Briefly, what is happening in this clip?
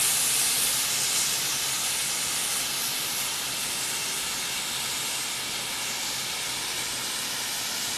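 Backyard snow gun on a pole spraying a plume, its nozzle giving a steady high hiss.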